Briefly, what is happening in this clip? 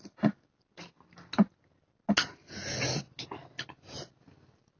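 Close-up eating sounds: chewing and crunching on raw cucumber.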